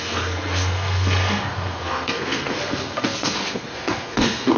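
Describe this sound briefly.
Two grapplers rolling on a mat: irregular scuffs, sharp slaps and knocks of bodies and hands against the mat.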